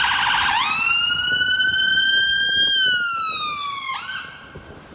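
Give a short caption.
An ambulance siren, loud and close.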